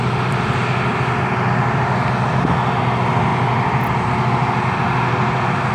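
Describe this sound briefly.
Claas Dominator 108 combine harvester running steadily while harvesting wheat: a continuous engine and machinery drone with a constant low hum.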